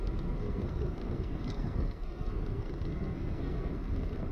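Steady wind rush on the microphone of a bicycle-mounted camera, with the bicycle's tyre noise on the road, riding at speed.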